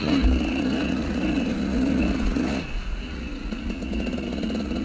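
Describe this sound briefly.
A 2001 KTM 200 EXC's single-cylinder two-stroke engine revving up and down as the enduro bike is ridden along a rough trail, the pitch rising and falling with each burst of throttle. Occasional sharp knocks break through the engine sound.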